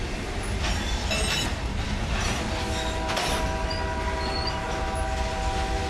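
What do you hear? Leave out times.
Covered hopper cars of a freight grain train rolling past close by: a steady low rumble of wheels on rail with scattered clicks and clanks.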